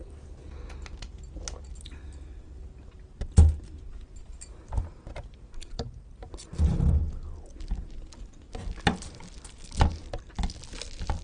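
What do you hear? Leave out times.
Close-miked eating sounds: a metal fork clinking and scraping on a plate as fried eggs are cut, in scattered sharp ticks, with chewing of the egg and Maggi noodles between them.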